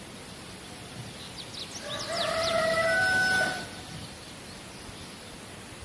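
A rooster crowing once, about two seconds long, starting around two seconds in, with a few quick high bird chirps alongside it over a steady background hiss.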